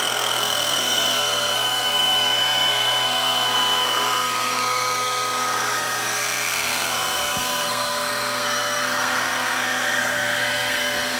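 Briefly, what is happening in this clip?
Woodworking power-tool motors running. One spins up and runs steadily with a hum and whine.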